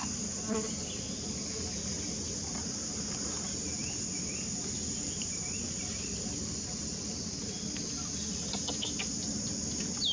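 Steady high-pitched insect drone. Near the end comes a run of about six short, high squeaks, each falling in pitch, with a single brief knock about half a second in.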